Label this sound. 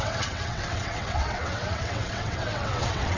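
frying pan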